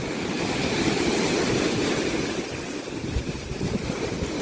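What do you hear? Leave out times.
Sea waves washing onto a rocky shore, with gusty wind buffeting the microphone.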